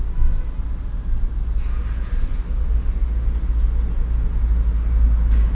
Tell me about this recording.
I was investigating my commute to work and realised that parking at Barton and walking in to Brookes through the quiet backstreets and alleyways was necessary for the clarity and calm I like to bring to my teaching. This is the sound of turning into Cuckoo Lane, a lovely narrow passageway, used by cyclists and pedestrians and with walls high enough to block many traffic sounds. Accidental wildernesses at the end of people's gardens, abutting the alley way, provide residencies for birds of all kinds. All suburban kinds, anyways.